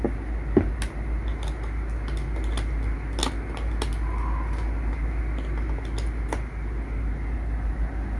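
Small plastic clicks and taps: USB plugs being pulled out of and pushed into a USB tester and a power bank. About a dozen irregular clicks, the loudest in the first second, then none near the end.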